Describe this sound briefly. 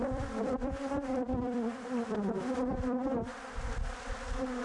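Swarm of honeybees buzzing loudly and close, with single bees' drones rising and falling in pitch as they fly past. The colony is stirred up by being swept off the frames with a bee brush.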